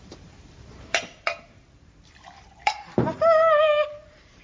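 Two light clinks of glassware, then a thump a little past two and a half seconds in, followed by a loud, high, wavering vocal cry lasting just under a second.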